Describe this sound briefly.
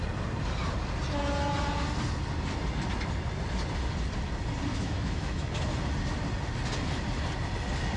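Indian Railways freight train running by with a steady rumble and wheel clatter, while the locomotive sounds its horn.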